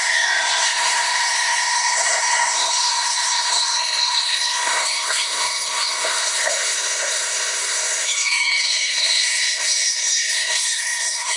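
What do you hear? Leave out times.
Table-mounted router whining at high speed as it cuts a profile into a pine panel fed by hand.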